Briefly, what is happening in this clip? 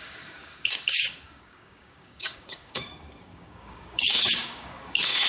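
Cordless impact wrench in low mode run in three short bursts on a car's wheel lug nuts. The trigger is let go as soon as the hammering starts, for a controlled tightening, and the socket clicks on the nuts in between.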